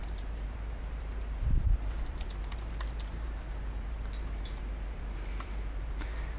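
Computer keyboard typing a short sentence: a run of light, quick key clicks from about a third of the way in until near the end. A dull low thump comes just before, about one and a half seconds in, over a steady low hum.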